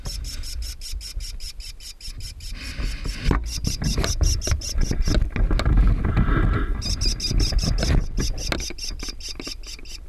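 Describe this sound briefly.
Camera knocking and scraping against the wooden nest box and its entrance hole, over a steady low rumble of handling and wind. Stretches of a high, shrill rasping come and go a few times.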